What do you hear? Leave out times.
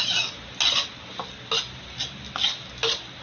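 Metal ladle scraping and knocking against a wok while stir-frying small dried fish, over a light sizzle.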